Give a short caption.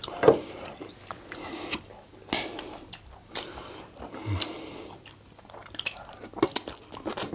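Close-miked eating sounds: chewing and biting with irregular short wet clicks and smacks, as goat meat and efo riro spinach stew are eaten by hand.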